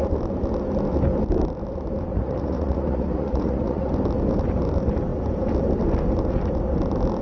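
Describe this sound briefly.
Steady rush of wind over the microphone of a camera riding on a road bicycle at race speed, with tyre and road noise underneath and faint scattered ticks.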